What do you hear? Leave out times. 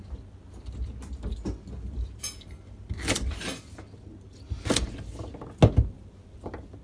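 Kitchen knife knocking on a plastic cutting board in irregular single strokes as vegetables are cut, followed later by quicker runs of light clicks and clatter of kitchenware.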